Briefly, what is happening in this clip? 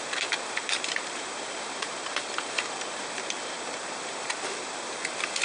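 Scattered light clicks and taps of a precision screwdriver and hands working on the plastic shell of an Xbox One controller, in a few small clusters.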